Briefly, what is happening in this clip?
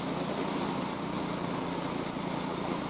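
Small gasoline engine of a homemade motorized dog sled running steadily while under way, with no change in speed.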